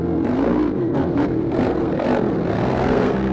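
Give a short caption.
Motocross dirt bike engine revving hard and dropping back again and again, heard up close from the rider's helmet, with frequent short knocks as the bike rides over the rough track.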